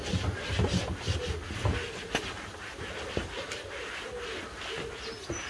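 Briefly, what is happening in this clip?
Pigeon cooing, a series of soft low coos, over faint rubbing of a cloth wiping a plastic van bumper.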